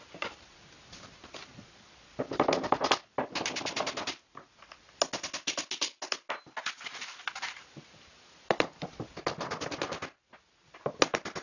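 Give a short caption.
Several short bursts of rapid clicking and scraping from hand-tool work on a small moulding along the wardrobe's base at the floor, with scattered lighter ticks in between.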